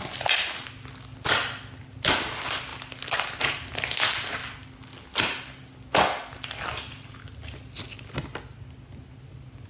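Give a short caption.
Glossy slime squeezed, kneaded and stretched by hand, giving irregular clusters of sharp sticky pops and crackles as air pockets in it burst.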